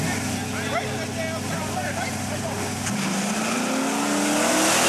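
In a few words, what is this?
race car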